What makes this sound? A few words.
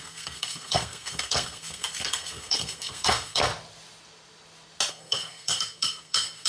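spoon and bowl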